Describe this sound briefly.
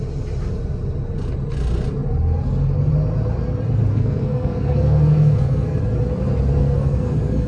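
Volvo D7C250 inline-six diesel engine of a Volvo 7700 city bus, heard from inside the cabin.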